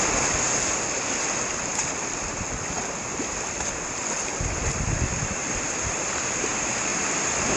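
Steady rush of whitewater from a creek rapid, heard from a camera low on the water, with a few low rumbling bumps on the microphone about halfway and near the end.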